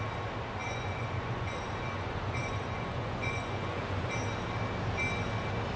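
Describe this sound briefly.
EMD SW1200 switcher locomotive (12-cylinder EMD 567 diesel) approaching, its engine and wheels rumbling steadily.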